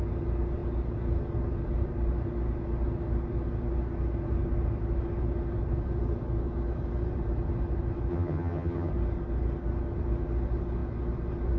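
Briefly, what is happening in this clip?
Steady low car cabin rumble from engine and road, with a constant hum underneath, as the car creeps through traffic.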